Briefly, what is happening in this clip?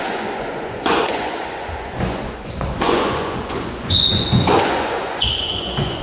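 Squash rally.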